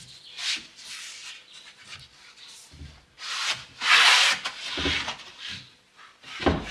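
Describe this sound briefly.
Repeated rubbing and scraping with soft knocks in between, coming and going in spells.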